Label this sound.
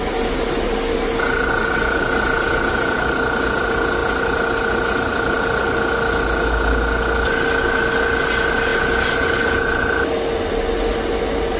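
airbrush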